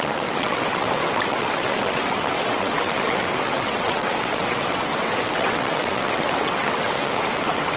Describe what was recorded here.
Brook sound, Very Hot weather, Standing water in the middle position, Zoom H2n MS+XY